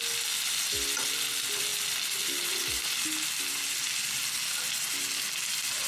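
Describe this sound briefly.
Steak frying in melted butter in a skillet: a steady sizzle.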